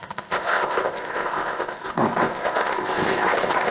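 Clear plastic blister tray of a Pokémon card box crinkling and clicking as it is handled and pulled out. Irregular sharp crackles throughout, the loudest about two seconds in.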